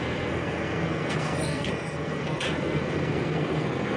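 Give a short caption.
Tractor-drawn stone picker running steadily.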